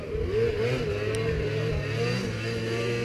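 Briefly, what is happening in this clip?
Snowmobile engine revving hard.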